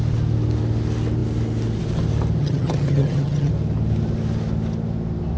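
Steady low engine hum, running evenly without revving.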